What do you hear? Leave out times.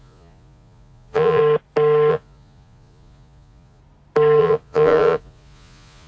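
Phone ringback tone on loudspeaker while an outgoing call rings unanswered.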